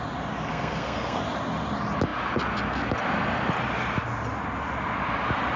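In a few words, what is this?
traffic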